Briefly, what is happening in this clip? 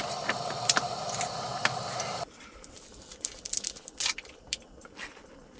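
Water bubbling and dripping in a pot on a canister gas camping stove, with light metal clinks.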